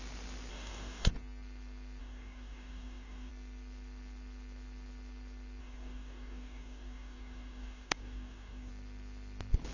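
Steady electrical hum and hiss of a recording with no speech, broken by two loud sharp clicks, about a second in and near the end, with a fainter click shortly before the second. Between the two loud clicks the hiss drops away and only the hum remains.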